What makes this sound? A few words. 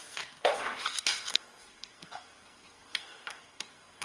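knocks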